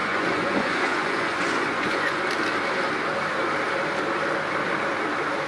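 A tour boat's engine running steadily under way: a constant drone with an even rush of noise over it.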